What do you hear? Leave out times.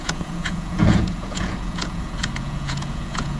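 Phillips screwdriver backing out screws from the plastic steering-column housing, with scattered short clicks and ticks as the tip turns and slips in the screw heads.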